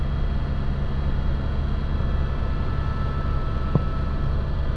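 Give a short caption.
Helicopter engine and rotor running in flight.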